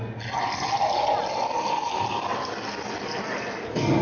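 A loud rushing, gushing noise like water pouring, starting about half a second in and cutting off sharply near the end.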